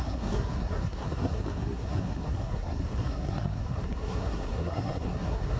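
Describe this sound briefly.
Cruiser motorcycle running steadily at road speed, heard from a handlebar-mounted camera, with a heavy low rumble of wind on the microphone over the engine's faint steady hum.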